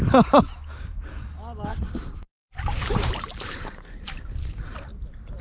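A man's short exclamations early on. After a brief break there is water splashing and sloshing from a hooked fish thrashing at the surface near the boat.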